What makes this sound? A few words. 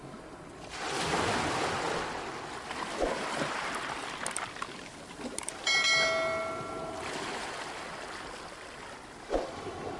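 ocean waves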